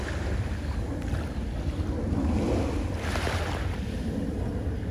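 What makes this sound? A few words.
waves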